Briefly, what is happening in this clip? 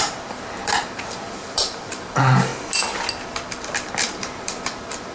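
Steel screwdriver clicking against a stuck screw in a laptop's metal hard-drive caddy.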